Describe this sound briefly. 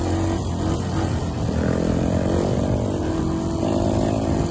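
Engine of the off-road machine carrying the camera, running hard along a rough dirt trail, its pitch rising and falling as it is throttled up and back. The engine note is loud and continuous.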